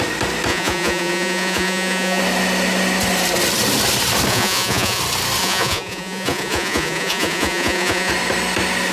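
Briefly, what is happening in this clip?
Bella centrifugal juicer's electric motor running with a steady hum.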